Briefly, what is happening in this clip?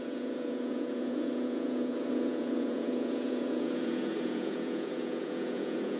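Electric mill grinding dried turmeric into powder.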